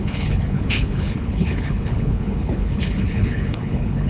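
Passenger train running on the rails, a steady low rumble with a few short sharp clicks.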